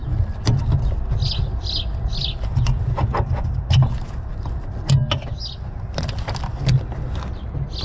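Sharp plastic clicks and light knocks as the H7 low-beam bulb and its plastic holder are pushed free and slid out of an Opel Corsa E headlight housing. Small birds chirp in short bursts, and a low steady rumble runs underneath.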